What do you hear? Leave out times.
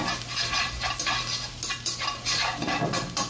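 Sliced onion sizzling in oil in a nonstick frying pan.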